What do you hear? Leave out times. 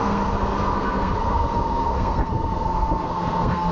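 Electric motorbike on the move: the electric motor and chain drive give a steady whine at a few pitches that shift slowly with speed, over loud continuous wind and road noise.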